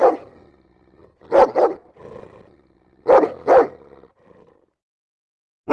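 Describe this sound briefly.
Dog barking repeatedly.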